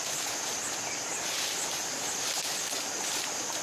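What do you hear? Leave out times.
Footsteps rustling through dry leaf litter and brushing past twigs and branches.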